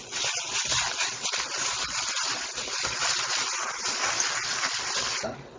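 Seasoned, salted overripe cucumber being tossed by hand in a plastic glove in a stainless steel bowl: a continuous wet squishing with fine crackle from the sticky dressing and the glove, stopping about half a second before the end.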